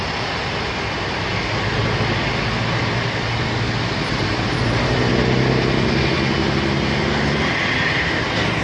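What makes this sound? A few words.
traffic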